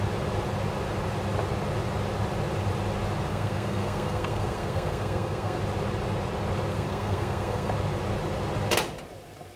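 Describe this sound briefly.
A steady electric fan hum with a rush of air.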